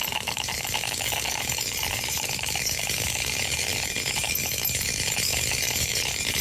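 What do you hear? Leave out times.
Closing soundtrack: a dense, shimmering wash with bell-like ringing tones.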